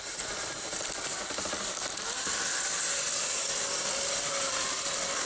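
Electric motor and gearbox of a 1:10-scale RC crawler on a Traxxas TRX-4 chassis, whining as it drives over the forest floor. The whine steadies at one pitch about halfway through.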